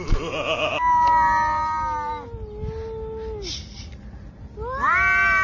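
A couple of sharp thumps at the start, then a cat yowling in two long, drawn-out wails. The first wail slowly falls in pitch; the second rises, then holds. It is a threat caterwaul between two cats facing each other at close quarters.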